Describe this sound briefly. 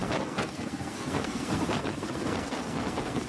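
MV-22B Osprey tiltrotor's turboshaft engines and proprotors running, a steady noise mixed with wind on the microphone.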